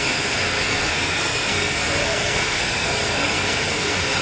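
Steady hissing noise of running machinery and ventilation in a ship's engineering space, with a low hum underneath.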